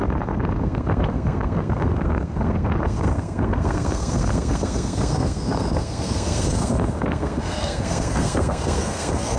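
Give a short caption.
Passenger train running, heard from an open carriage window: steady rumble and rapid clatter of wheels over the track.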